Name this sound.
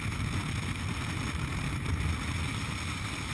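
wind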